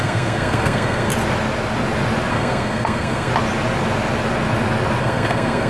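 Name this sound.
cutlery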